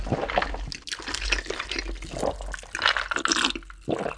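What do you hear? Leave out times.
Close-miked mouth sounds of eating creamy spicy instant noodles (cream carbonara Buldak fire noodles): wet chewing and slurping, coming on and off in irregular bursts.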